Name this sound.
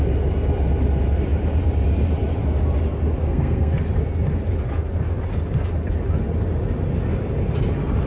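freight train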